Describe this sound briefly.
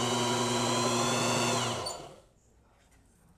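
Brushed electric motor spinning a belt-driven homemade three-phase generator: a steady whine that wavers up in pitch.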